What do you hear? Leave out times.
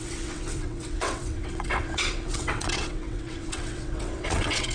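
Scattered metal clicks, clinks and scrapes of a screwdriver and pliers working electrical wires against a metal switch box, with a few sharper knocks, over a steady hum.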